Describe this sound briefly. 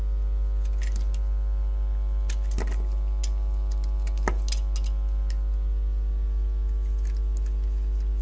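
Utility knife blade cutting into a bar of soap: irregular crisp clicks and scrapes as pieces come away, over a steady low hum.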